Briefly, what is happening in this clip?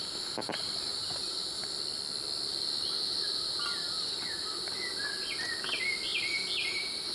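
Steady, high-pitched chorus of insects.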